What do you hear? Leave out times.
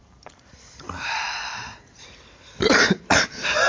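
A young man coughing while eating: a few lighter coughs and throat-clearing early on.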